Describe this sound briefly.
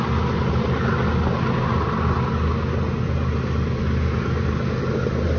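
Diesel-hauled freight train of autorack cars rolling by on a grade.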